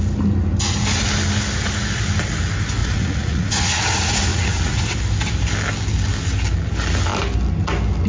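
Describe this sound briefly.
Water hissing and sizzling on a hot iron tawa as a wet hand pats it over a sorghum-flour flatbread.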